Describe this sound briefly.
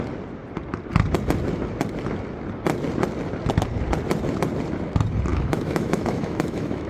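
Fireworks display: a dense, continuous run of sharp bangs and crackles from bursting aerial shells.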